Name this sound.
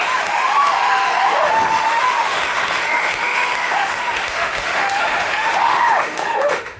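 audience applause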